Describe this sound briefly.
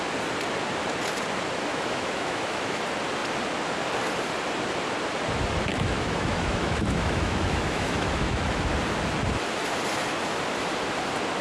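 Creek rushing steadily, a constant even wash of water noise.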